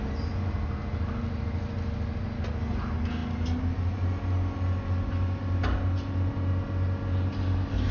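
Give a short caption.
Excavator diesel engine and hydraulics running under load, heard from inside the operator's cab while the machine lifts a heavy steel shoring panel on chains.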